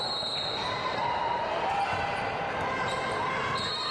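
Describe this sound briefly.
Basketball game in a large, echoing gym: the ball bouncing on the hardwood floor over players' shouts and calls. A few short shrill tones cut through now and then.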